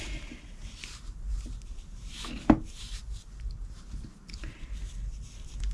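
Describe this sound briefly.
Soft rustling and rubbing of hands and yarn as a darning needle draws the yarn through a knitted hat to cinch its top closed.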